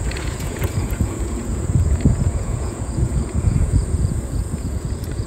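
Steady high drone of insects in the trailside grass and trees, over the low rumble and occasional light knocks of a bicycle rolling along a paved trail.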